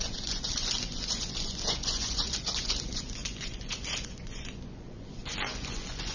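Small clear plastic bags of diamond painting drills crinkling as they are handled and moved by hand, with a quieter pause about four seconds in.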